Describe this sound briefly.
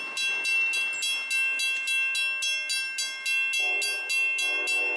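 Passenger coaches and a Budd RDC rolling slowly past, the wheels squealing steadily with a fast regular clicking over the rail.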